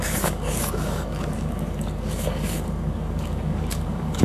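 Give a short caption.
Close-miked eating: wet chewing and smacking mouth sounds with scattered small clicks as two people eat pork and rice with their hands.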